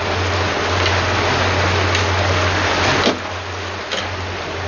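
Steady low hum of the boat's engine under a rush of wind and sea wash, with a few sharp knocks, the loudest about three seconds in.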